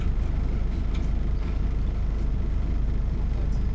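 MAN NL 202 city bus's diesel engine idling steadily at standstill, heard from inside the rear of the passenger cabin as an even, pulsing low rumble, with a few faint clicks and rattles.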